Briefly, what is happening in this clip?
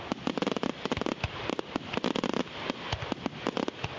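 Aerial fireworks display.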